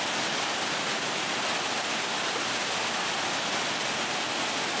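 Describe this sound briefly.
Waterfall on a whitewater river pouring over a boulder drop into a churning pool: a steady, unbroken rush of falling water.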